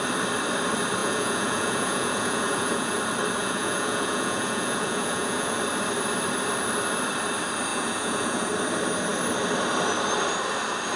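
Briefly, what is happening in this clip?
Radio-controlled model jet's engine running on the ground with a steady rushing sound and a high whine.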